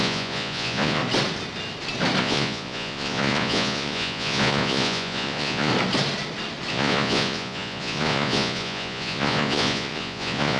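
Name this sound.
bolt-making machine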